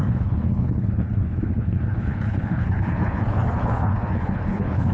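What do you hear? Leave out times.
SpaceX Falcon 9 rocket's engines heard from far off as a steady deep rumble, swelling a little a few times.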